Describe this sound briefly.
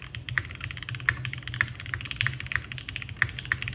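Typing on a Geonworks F1-8X mechanical keyboard with lubed and filmed Alpaca v2 linear switches on an O-ring-mounted aluminium plate, under GMK keycaps. A few scattered clicks come first.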